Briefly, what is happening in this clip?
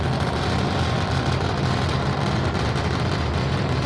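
Steady low rumble of Starship SN10's three Raptor rocket engines firing during ascent.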